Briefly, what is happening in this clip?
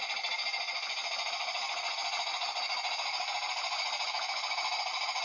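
Jensen 20G model steam engine running steadily with its home-made geared speed-reducing transmission, driving a model beam water pump by belt: an even whirring hiss with no separate beats.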